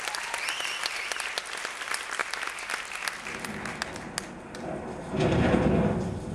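Theatre audience applauding, dense clapping that thins out a little past halfway, followed by a couple of louder, deeper bursts of sound.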